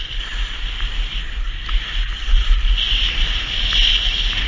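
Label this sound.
skiing on snow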